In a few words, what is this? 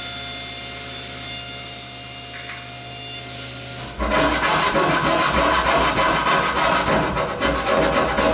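saw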